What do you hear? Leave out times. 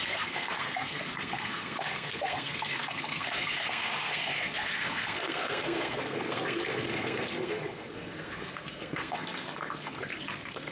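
Water running from a washbasin tap and splashing over hands and into the basin, with a trickle and many small drips.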